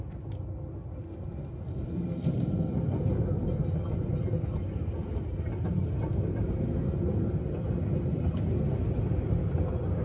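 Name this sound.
vehicle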